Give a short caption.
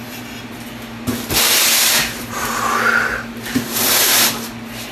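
Handling noises around a ceramic lavatory basin lying on cardboard packing: several short rustling, scraping bursts and scattered small clicks and knocks, over a steady low hum.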